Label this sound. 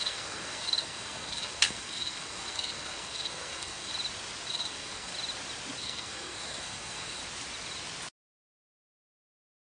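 insect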